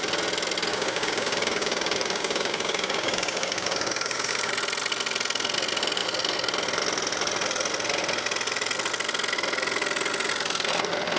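Scroll saw running steadily, its reciprocating blade cutting through a wooden blank with a fast, even chatter.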